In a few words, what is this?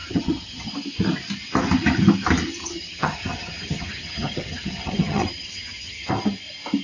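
water tap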